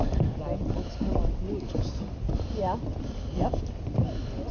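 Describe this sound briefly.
Footsteps of several hikers on a wooden boardwalk, an irregular run of thuds on the planks, with wind rumbling on the microphone.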